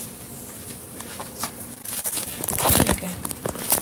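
Low room noise, then a few short knocks and rustles of something being handled, loudest about three seconds in, with a couple of sharp clicks near the end.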